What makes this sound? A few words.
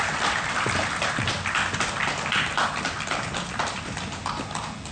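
applause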